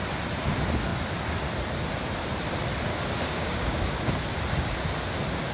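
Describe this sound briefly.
Steady rushing roar of fast river water churning through a standing wave.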